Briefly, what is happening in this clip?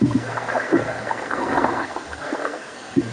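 Sea kayak paddling.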